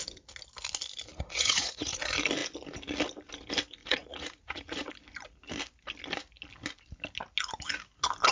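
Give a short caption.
Close-miked chewing of a mouthful of grilled beef intestine (daechang).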